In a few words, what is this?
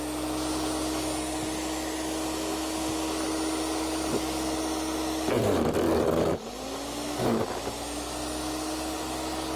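garden shredder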